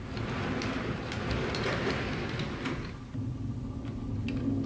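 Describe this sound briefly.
Bachmann HO-scale electric model train running on its track.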